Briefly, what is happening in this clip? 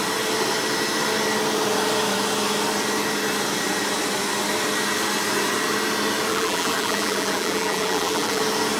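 Dirt Devil Featherlite 085570 upright vacuum's 12-amp bypass (clean-air) motor running steadily: a rush of air with a constant motor hum and a faint high whistle.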